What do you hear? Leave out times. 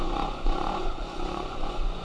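Dirt bike engine running and revving up and down as the bike rides a bumpy trail, with wind rumbling on the bike-mounted microphone.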